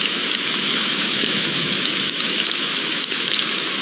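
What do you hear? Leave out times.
Heavy rain falling steadily during a thunderstorm, with thunder rumbling low underneath.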